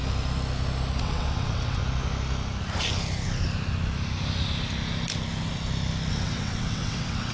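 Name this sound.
hum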